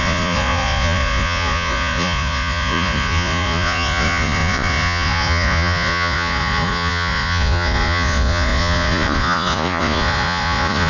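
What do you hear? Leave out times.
Off-road vehicle driving a rough 4x4 trail.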